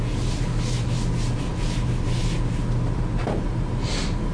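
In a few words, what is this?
writing surface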